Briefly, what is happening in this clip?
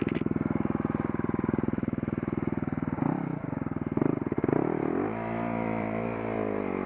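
Enduro dirt bike engine under way, its pitch rising and falling repeatedly as the throttle is worked over rough ground. Occasional knocks and clatter come from the bike over bumps.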